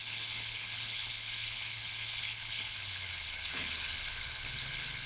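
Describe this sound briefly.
Rotary tattoo machine running on a cheap DC motor speed controller module: a steady mechanical buzz and whir from the motor and cam driving the needle bar.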